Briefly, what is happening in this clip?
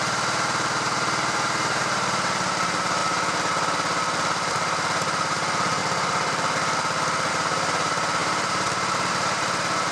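1968 Stothert and Pitt W28 Mk 1 vibrating roller running steadily on blocks during its first functional test, its engine and belt-driven vibration going at an even speed. A steady high whine sits over the engine note.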